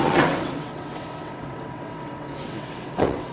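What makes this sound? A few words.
bakery machine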